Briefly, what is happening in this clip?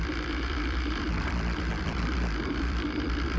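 Wind rushing over the microphone of a bike-mounted camera on a fast road-bike descent, with a steady deep rumble from the rough road shaking the bike and camera mount.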